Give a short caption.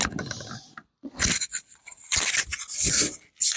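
Wooden boards scraping and knocking against each other as they are hauled up and tossed onto a roof.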